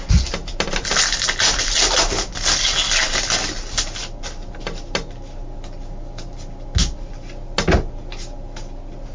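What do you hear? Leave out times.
Trading cards being handled and flipped through close to the microphone: light clicks and taps of card edges with two longer spells of sliding, rustling card noise.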